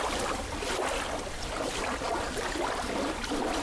São Miguel-Azores-Portugal, 7 Cidades lake, wave movements
2 November